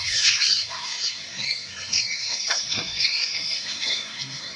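Marker squeaking and scratching on a whiteboard as words are written, with a few short rising squeaks near the middle. Small birds chirp continuously in the background.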